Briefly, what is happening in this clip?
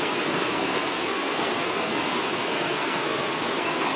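Creek in flood: fast, muddy floodwater rushing and churning in a steady, unbroken torrent.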